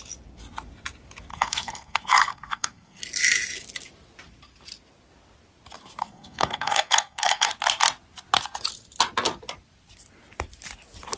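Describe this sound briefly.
Small plastic bottles and tubes handled close up: scattered clicks, taps and short rustles as caps are worked open and their glitter contents shaken out, with a quick run of rattling clicks later on.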